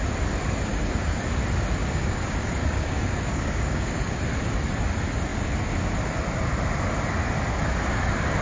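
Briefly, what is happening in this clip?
Steady, even rush of water pouring down the walls of the 9/11 Memorial's reflecting-pool waterfalls.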